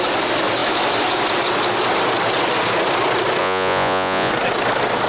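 Aircraft engine running with a steady, even drone, with no change in level.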